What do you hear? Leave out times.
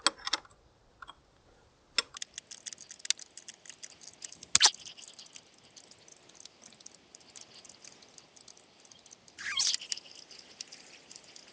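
Metal hand tools clicking and clinking on bolts and metal parts, in quick runs of light clicks with a few louder clanks and scrapes, as the loose engine mounting bolts of a motorcycle are tightened.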